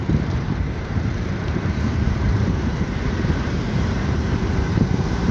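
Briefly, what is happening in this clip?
Wind noise on the microphone of a phone carried on a moving bicycle: a steady low rumble with a hiss above it.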